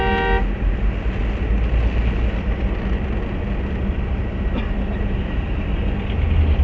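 A vehicle horn sounds one steady blast about a second long, then highway traffic passes with a steady low rumble that swells near the end as a vehicle goes by close.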